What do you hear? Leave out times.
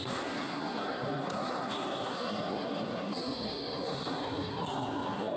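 Badminton rally.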